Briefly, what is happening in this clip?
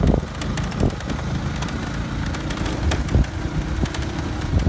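Motorcycle engine running while riding over a rough dirt track, with wind buffeting the microphone and frequent knocks and rattles from the bumps.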